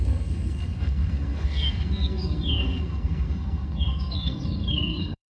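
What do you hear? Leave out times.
Bird calls, likely from a museum wildlife display.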